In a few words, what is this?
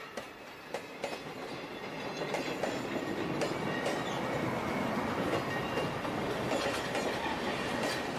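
steam locomotive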